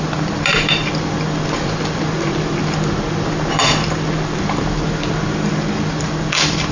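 Metal cutlery and plate clinking against a ceramic dinner plate: a handful of separate sharp clinks, two close together under half a second in, the loudest about three and a half seconds in, and one more near the end.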